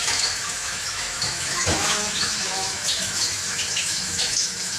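Water running from a kitchen tap into the sink, with short clinks of dishes being handled. About two seconds in, a brief falling tone sweeps down.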